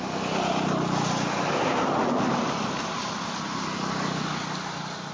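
Engine noise of a passing motor vehicle, swelling to a peak about a second in and then slowly fading away.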